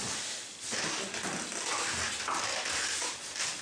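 Phillips screwdriver turning a screw out of a built-in oven's metal mounting frame: a few faint, irregular clicks and scrapes of metal on metal.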